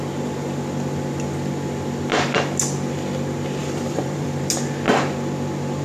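Glassware being handled: a drinking glass and a glass beer bottle, with two sharp knocks about two and a half and five seconds in, and a few lighter ticks. A low steady hum runs underneath.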